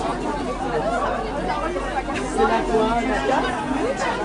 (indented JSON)
{
  "title": "L'Hocaille, Ottignies-Louvain-la-Neuve, Belgique - St-Jean-Baptist walk",
  "date": "2016-03-18 12:30:00",
  "description": "750 students of the St-Jean Baptist college went to see the film called \"Tomorrow\", about sustainable development. They walk back by feet, from Louvain-La-Neuve to Wavre (8 km). I follow them during a short time.",
  "latitude": "50.67",
  "longitude": "4.61",
  "altitude": "121",
  "timezone": "Europe/Brussels"
}